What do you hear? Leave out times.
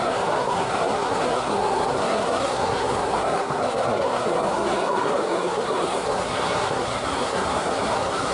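Double-headed electric freight locomotives (DB Class 152 and Class 185) passing at speed with a long intermodal freight train.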